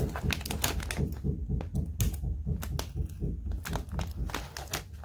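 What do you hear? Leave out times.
A clear plastic sheet crinkling as hands handle it and a hobby knife cuts along lines on it, in irregular scratchy bursts.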